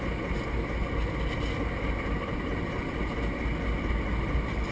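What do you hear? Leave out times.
Fishing boat's engine idling on calm water, a steady low rumble, with a few sharp knocks on the deck.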